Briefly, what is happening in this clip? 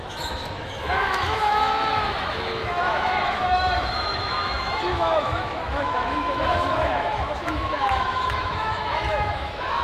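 Indoor cloth-dodgeball play: players shouting calls to one another over the repeated thuds of cloth dodgeballs hitting the wooden court and the players.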